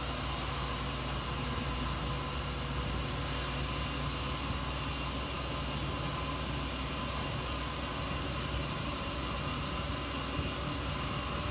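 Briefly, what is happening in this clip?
Sawmill machinery running steadily: an even mechanical drone with a few faint steady tones, holding the same level and pitch throughout.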